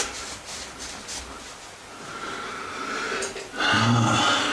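A few faint clicks at first, then about four seconds in a short breathy sound from a person, a low hum with hiss, like a snort or heavy exhale.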